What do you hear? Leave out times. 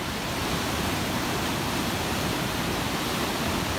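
Steady rush of heavy whitewater forced through a narrow rock gorge: the Waikato River at Huka Falls.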